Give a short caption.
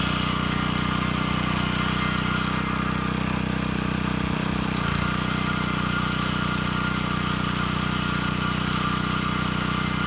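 McLane gas edger's small engine running steadily, with the blade spinning on freshly replaced, greased spindle bearings. The spindle itself is really quiet, with no bearing grind.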